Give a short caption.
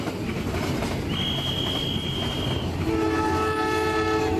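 Diesel locomotives hauling trains pass close by in several short clips, with engine rumble and wheels clattering on the rails throughout. Air horns sound several times.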